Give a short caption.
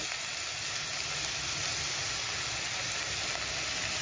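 Chicken pieces searing in a hot stainless steel pot: a steady sizzle with crackles, and now and then the click and scrape of metal tongs turning the pieces.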